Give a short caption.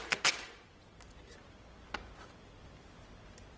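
Thin plastic bottles of vinegar being handled and their screw caps twisted off: separate bursts of crinkling and crackling plastic.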